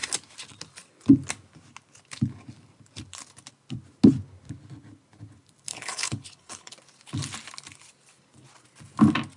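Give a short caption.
Card and paper being handled, with the crackling rip of backing being peeled off strips of double-sided tape and small knocks as the card is pressed down.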